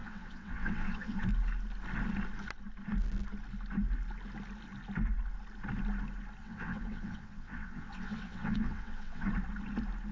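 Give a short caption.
Water rushing and slapping against the hull of a small Sabot sailing dinghy moving fast through choppy water, rising and falling irregularly, with wind rumbling on the microphone.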